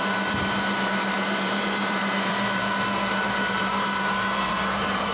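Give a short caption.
Many graphics-card cooling fans on open-frame GPU mining rigs running at once.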